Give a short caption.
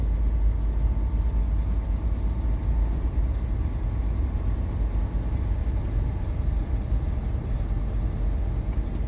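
Truck engine running and road noise heard inside the cab while driving slowly, a steady low rumble.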